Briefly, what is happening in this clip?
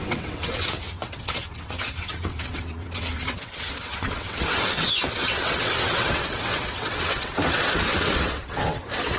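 Unpacking a window air conditioner from its box: irregular knocks and scrapes of styrofoam and cardboard packing.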